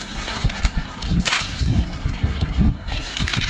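Wind buffeting the microphone: an uneven, gusty low rumble, with a couple of short bursts of hiss, the strongest one a little before the middle.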